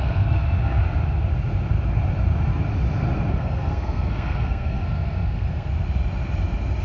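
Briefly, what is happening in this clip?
Airbus A330-323's twin Pratt & Whitney PW4168A turbofans at takeoff power during the takeoff roll.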